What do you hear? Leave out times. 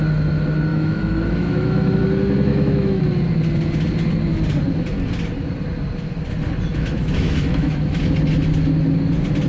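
Wright StreetLite single-deck bus engine heard from inside the passenger saloon.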